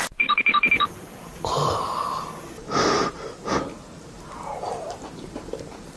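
Kitchen scissors snipping grilled pork belly, about six quick metallic clicks in under a second, then a brief sizzle from the griddle and a few breathy puffs and chewing as hot meat is eaten.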